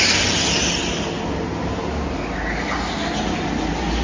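Steady rumble of a motor vehicle running, with a rush of hiss in the first second.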